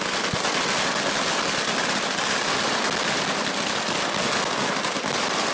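A long string of firecrackers going off at close range: a dense, unbroken rattle of rapid sharp bangs, very loud.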